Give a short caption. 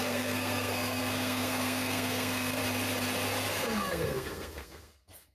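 NutriBullet personal blender running at full speed, pureeing a raw onion.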